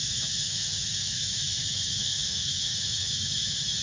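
Steady, high-pitched insect chorus, with a low continuous rumble underneath.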